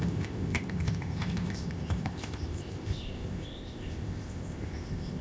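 Puppies lapping and eating from a plastic tray: quick, irregular wet clicks and smacks over a steady low hum.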